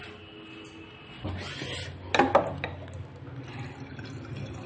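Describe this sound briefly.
Water running from the plastic tap of a water-filter dispenser into a drinking glass.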